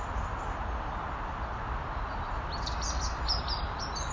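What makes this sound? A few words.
robin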